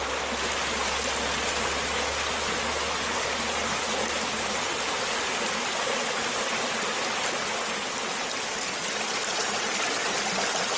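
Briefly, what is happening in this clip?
Mountain stream flowing over rocks, a steady babble of running water.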